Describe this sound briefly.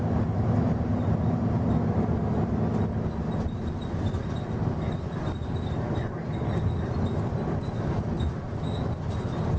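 Nova LFS city bus's Cummins ISL9 inline-six diesel and Allison B400R automatic transmission running under way, heard inside the passenger cabin as a steady drone with road noise.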